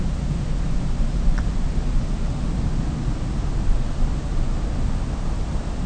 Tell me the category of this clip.
Soundscapes > Nature